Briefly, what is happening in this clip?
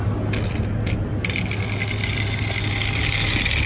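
Toy cars clicking against each other a few times.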